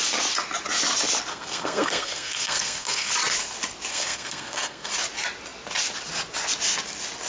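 Small cardboard box being handled and opened one-handed: scattered light clicks, taps and rubs of the cardboard lid and flaps as it is lifted open.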